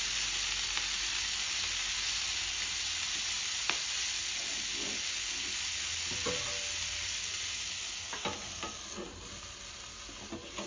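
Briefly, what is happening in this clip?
Broccoli and red onion sizzling in a frying pan as a spatula stirs them.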